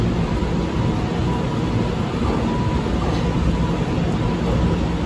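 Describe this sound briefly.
Taiwan Railway EMU3000 New Tze-Chiang electric train pulling out of the station, its cars rolling past with a steady running noise.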